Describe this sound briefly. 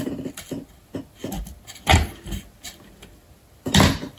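Plastic housing and parts of an opened hot glue gun clicking and knocking as they are handled and worked on with a small tool: scattered light taps.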